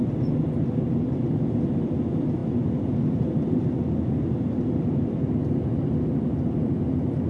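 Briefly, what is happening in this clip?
Steady drone of a jet airliner's cabin in cruise: engine and airflow noise heard from inside, an even low rumble with a faint steady hum, unchanging throughout.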